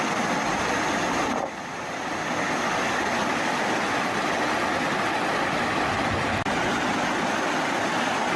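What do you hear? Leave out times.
Mountain stream rushing over rocks in small cascades: a steady hiss of running water.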